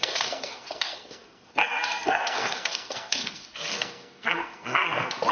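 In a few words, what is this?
dog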